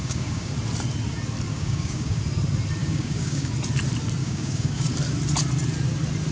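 Steady low engine drone, like a motor vehicle running nearby, with a couple of faint sharp clicks.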